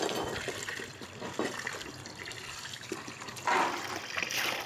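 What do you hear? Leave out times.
Water from a garden hose pouring steadily into a plastic basin while hands stir and lift pomegranate arils in the water.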